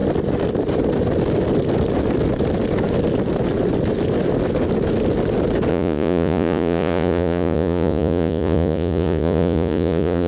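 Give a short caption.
Steady wind rush over the microphone of a camera on a motorcycle riding at road speed, with the bike's engine and tyre noise mixed in beneath.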